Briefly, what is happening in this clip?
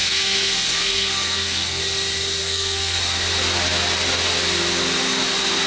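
Electric motor and main rotor of a KDS 450 Quiet flybarless RC helicopter running, a steady high whine over a low hum whose pitch wavers slightly as the throttle and pitch shift.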